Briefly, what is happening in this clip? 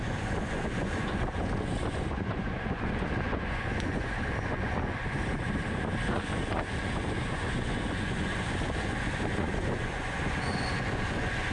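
Steady rushing noise of a racing bicycle in motion, mostly wind buffeting the camera microphone with tyre and drivetrain hum underneath. A few short high squeaks rise above it now and then.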